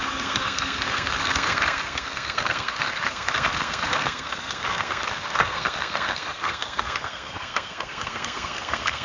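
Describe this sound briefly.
Suzuki Gixxer SF 250's single-cylinder engine pulling hard from a standstill.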